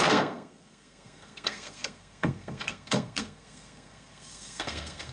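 A door shuts with a loud bang just under half a second in, followed about two seconds later by a few shorter sharp knocks and clicks.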